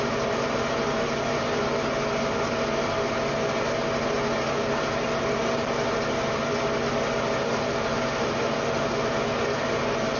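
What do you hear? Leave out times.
Light-and-fan combo exhaust fan running with a steady, even hum and whir, a few fixed tones held under the noise without change.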